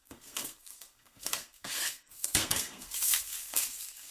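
Shrink-wrap on a sealed cardboard card box being slit with a blade and pulled off, with the box handled. It comes as a run of short scraping, rustling swishes, the loudest a little past halfway.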